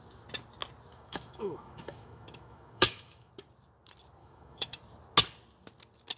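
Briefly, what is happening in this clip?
A Timber Wolf Armor of God bowie knife, with an 11-inch blade, chopping into a piece of firewood.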